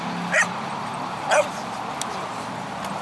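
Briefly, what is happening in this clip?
Dogs in rough play.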